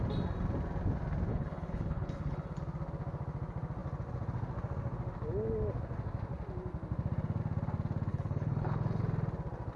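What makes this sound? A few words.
motorcycle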